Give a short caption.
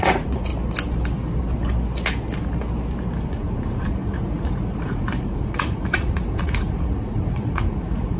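Hard plastic clicks and taps from handling a phone display stand's clamp holder and fitting a phone into its plastic clamps, coming in irregular clusters.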